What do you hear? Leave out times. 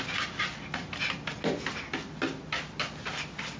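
Small hand brush sweeping clipped hair off a rubber-matted grooming table.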